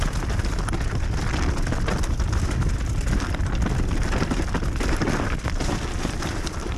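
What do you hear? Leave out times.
Wind buffeting the action-camera microphone over the constant rattle and clatter of an enduro mountain bike descending a rocky trail at speed, with many small knocks as the tyres and frame hit stones.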